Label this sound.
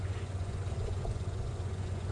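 engine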